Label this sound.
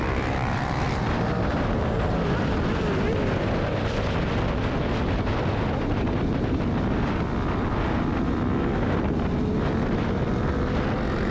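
dirt bike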